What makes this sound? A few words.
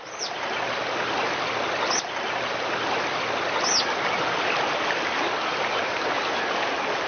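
water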